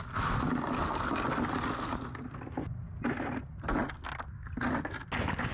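Ice cubes crunching and clinking as they are piled into a cooler over freshly caught speckled trout: a rush of ice for a couple of seconds, then a series of separate crunches and clinks.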